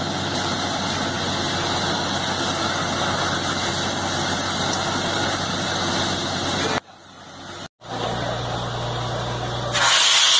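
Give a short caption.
Truck-mounted borewell drilling rig running: a steady engine and air-compressor drone under a dense rushing noise.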